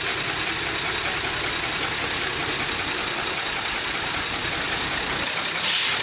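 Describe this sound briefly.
Small narrow-gauge forest-railway diesel locomotives and a rail motor car running past on the track, a steady rumble of engines and wheels.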